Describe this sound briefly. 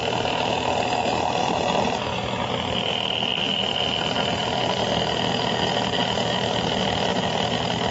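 Antique Sunbeam Mixmaster stand mixer running faintly and steadily at low speed, its beaters turning through the dry ingredients and coffee of a cake batter.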